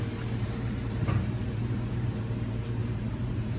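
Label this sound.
machine hum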